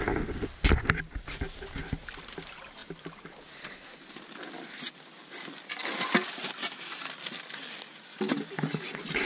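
Shallow lake water splashing and sloshing as people wade and handle water-filled plastic bags, with indistinct voices and a sharp knock about 0.7 seconds in.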